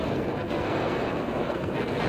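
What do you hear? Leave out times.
Wind buffeting the microphone of a camera on a road bike riding fast down a mountain pass: a loud, steady rush of wind noise.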